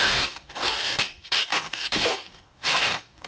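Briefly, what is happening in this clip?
Stainless steel bar and angle offcuts clinking and clattering against each other as they are shifted around by hand in a box.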